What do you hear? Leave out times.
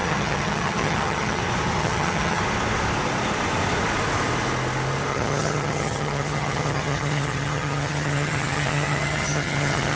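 Line of heavy trucks driving past one after another, with diesel engine and tyre noise throughout.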